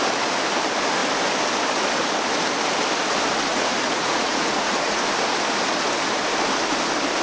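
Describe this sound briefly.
Waterfall: water pouring in thin streams down a steep rock face and splashing into a pool, making a steady rushing hiss.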